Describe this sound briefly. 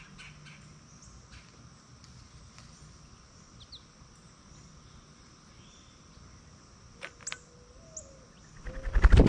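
Birds coming and going at a tray feeder of in-shell peanuts: about five loud flutters and knocks close to the microphone as they land, flap and take peanuts. Under them runs a steady high insect drone, with a few faint bird chirps.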